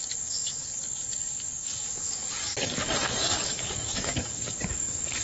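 Steady high buzz of forest insects. From about halfway through, dry leaf litter and twigs rustle and crackle with a few soft thumps.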